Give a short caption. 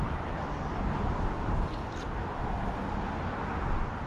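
Road traffic on the neighbouring highway bridge: a steady rush of cars passing, with a continuous low rumble.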